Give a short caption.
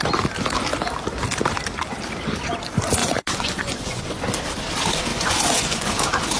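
A dog chewing and crunching vegetables, with irregular crisp crunches and clicks throughout.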